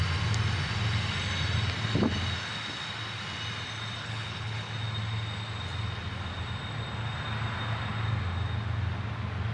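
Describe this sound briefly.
BNSF diesel locomotive on a coal train.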